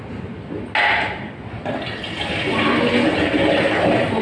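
Murky bran-and-water mixture scooped from a plastic basin with a cut-off plastic bottle, a sharp splash about a second in, then a steady pour through a funnel into a large plastic water-cooler gallon.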